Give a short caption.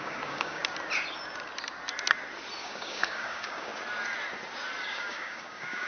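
Birds calling.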